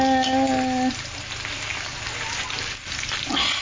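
Chopped meat sizzling in a large wok over a wood fire while a metal ladle stirs and scrapes against the pan, with a louder scrape about three and a half seconds in. A person's voice holds one long, steady note for the first second.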